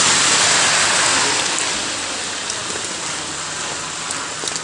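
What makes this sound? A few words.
snowfall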